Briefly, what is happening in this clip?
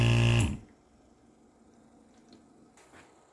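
Electric machine run by a CMOS logic-gate test circuit, switched on with a steady humming buzz at one fixed pitch.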